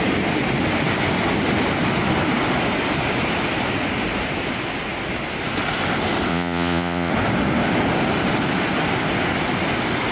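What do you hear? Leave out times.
Small waves washing onto a sandy beach.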